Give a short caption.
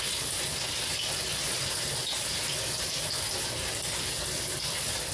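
Yuca-dough fritters (nuégados) frying in hot oil in a pan: a steady sizzle with scattered small crackles.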